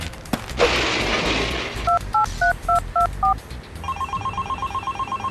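A short hiss, then a telephone keypad dialing six numbers as separate two-tone beeps, followed by a telephone ringing in a fast, even trill.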